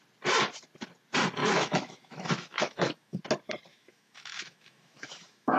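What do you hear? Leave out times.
A string of short, irregular rustling and scraping noises, like cloth or objects being shifted by someone moving about close to the microphone.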